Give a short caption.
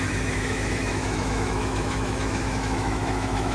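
Tractor-driven wheat thresher working at full tilt. The tractor's engine runs with a steady low hum under the constant noise of the threshing drum and belts.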